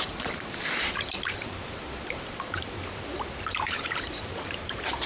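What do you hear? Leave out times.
Koi crowding and jostling at a pond's surface, making irregular small splashes and water noises at the surface.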